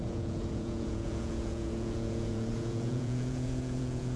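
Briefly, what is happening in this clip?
Sea-Doo Explorer Pro 170 jet ski's Rotax 1630 ACE three-cylinder engine running at a steady cruise, with the rush of water under the hull.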